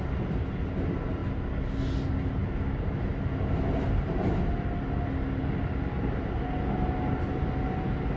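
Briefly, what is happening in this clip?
Running sound inside a Keikyu 1000-series electric commuter car with Toyo IGBT-VVVF traction control.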